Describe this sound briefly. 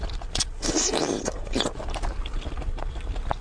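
Close-miked eating sounds of fresh lychees: fingers crackling and scraping the shells as they are peeled, and wet mouth sounds as the fruit is bitten and sucked, in irregular short bursts with a couple of longer slurps.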